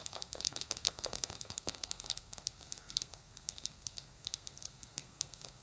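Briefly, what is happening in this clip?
Long acrylic fingernails tapping and scratching fast on a small white plastic container.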